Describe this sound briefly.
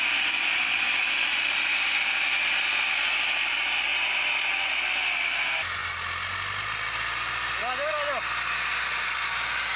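Farm tractor's diesel engine running steadily under load as it pulls a tine cultivator through ploughed soil.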